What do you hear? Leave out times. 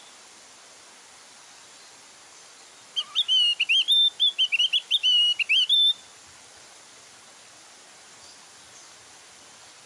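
Javan grey-throated white-eye (opior jawa) singing.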